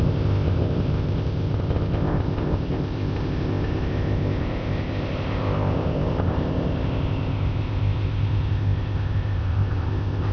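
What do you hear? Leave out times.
Honda Rebel 500's parallel-twin engine running under way, its pitch rising several times as it accelerates, with wind rushing over the microphone.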